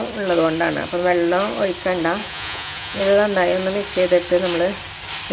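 A metal spoon stirring and scraping a grated-coconut and leaf stir-fry in an earthenware pot over the heat. Each stroke gives a short squeaky scrape, over a light sizzle, with a brief pause a little before the middle.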